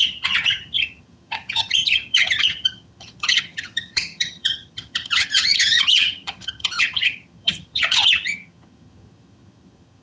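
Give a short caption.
Male budgerigar chirping and warbling.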